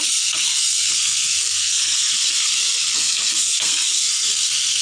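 Sliced onions sizzling steadily in hot mustard oil in a non-stick kadai, with a wooden spatula scraping and stirring through them.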